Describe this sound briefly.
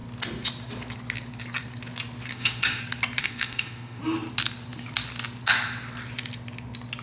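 King crab legs being broken open by hand and eaten: scattered sharp cracks and snaps of shell mixed with chewing.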